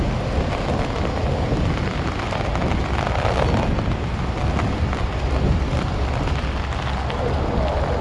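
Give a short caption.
Steady low rumble of wind buffeting a body-worn action camera's microphone, over rain and city street noise.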